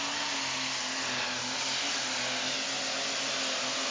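Super stock John Deere pulling tractor's engine running flat out under full load as it drags the weight sled. The sound is a loud, steady drone that holds one pitch.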